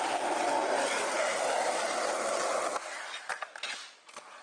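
Skateboard wheels rolling on concrete, a steady loud rumble for about three seconds. After a sudden drop it is quieter, with a few sharp clacks of the board.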